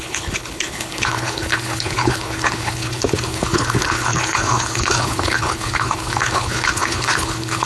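A dog chewing a sticky marshmallow Peep: many quick wet smacks and clicks of its mouth and tongue, starting about a second in, over a low steady hum.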